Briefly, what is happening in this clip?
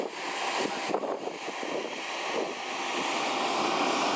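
Steady jet aircraft noise on an airport apron.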